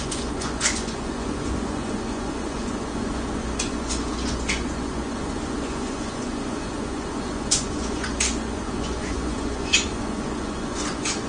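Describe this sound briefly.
Metal cookie scoop clicking and scraping as stiff batter is scooped from a steel pot and dropped onto a wax-paper-lined cookie sheet: a dozen or so light, scattered clicks and taps over a steady low hum.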